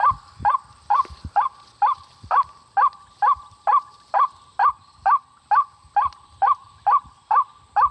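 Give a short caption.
White-breasted waterhen calling.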